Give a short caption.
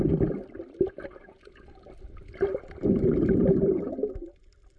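Water gurgling and splashing, with scattered knocks and clicks and a faint steady hum underneath.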